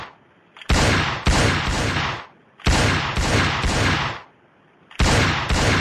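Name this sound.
gunfire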